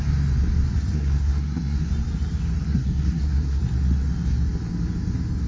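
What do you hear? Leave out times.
Steady low outdoor rumble picked up by a handheld camera's microphone while walking, with a few faint irregular ticks.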